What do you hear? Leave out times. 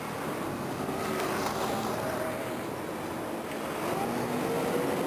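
Moving road traffic and wind heard from the open top deck of a city tour bus, a steady rush of noise.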